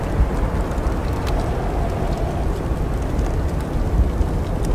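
Outdoor snowfall ambience: a steady soft hiss with many faint, scattered ticks of snow landing, over a low rumble. A faint steady hum fades out about two and a half seconds in.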